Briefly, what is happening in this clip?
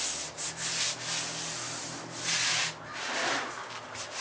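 Irregular rubbing and scraping of a flexible Filon fiberglass sheet as it is pushed by hand against a freshly glued trailer roof, swelling and dipping as the hands move across it.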